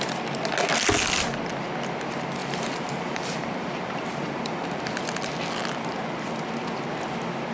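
Loud crinkling of plastic and foil wrapping about half a second in, lasting under a second, then faint crackles and mouth clicks as a hamburger is chewed.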